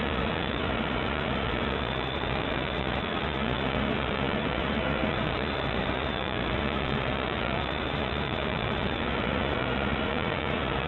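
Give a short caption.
JJRC H8 quadcopter's motors and propellers running in flight, a loud steady buzz close to the onboard microphone. Its whine wavers up and down in pitch as the motor speeds change.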